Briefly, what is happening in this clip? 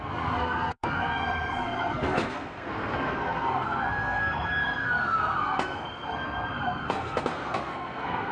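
Police car sirens wailing, slow rising and falling glides overlapping.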